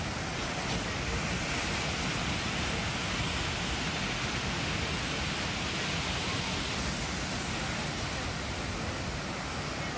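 Ocean surf breaking on a sandy beach: a steady wash of noise, with wind buffeting the microphone in a low rumble.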